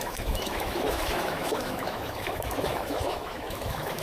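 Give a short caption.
Sea water sloshing and gurgling among concrete tetrapods at the water's edge.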